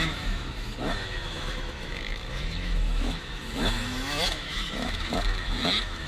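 Two-stroke motocross bikes running close by: a KTM 125 SX idling while other motocross bikes rev up and down on the track, their engine pitch rising and falling several times.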